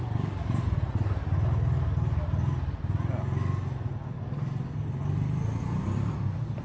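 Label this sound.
motorcycle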